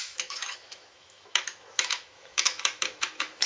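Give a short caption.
Cordless drill-driver backing out the screws that hold a laser printer's drive motor to its metal frame.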